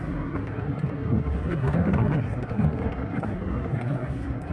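Maruti Suzuki Eeco van's engine running at low speed, heard from inside the cabin, with body rattles and knocks as it crawls over a rocky dirt track; a sharper knock comes about a second in.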